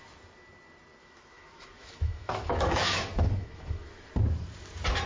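Rough scraping and rubbing of wood by a hand tool, with dull thuds, starting about two seconds in and coming again briefly near the end.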